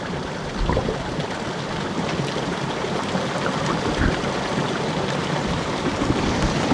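Steady rushing water noise with a few faint ticks, muffled as heard by a camera under the surface of a trout pond.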